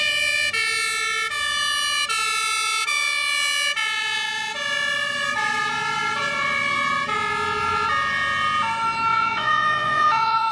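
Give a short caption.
A convoy of emergency vehicles passing, several German two-tone sirens (Martinshorn) sounding at once at different pitches and out of step with one another, over the engines of the vehicles.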